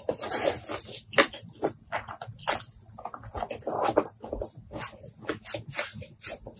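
Close-miked eating sounds: wet chewing and irregular lip smacks on a mouthful of rice, mixed with sticky squelches of fingers squeezing rice on a wooden board.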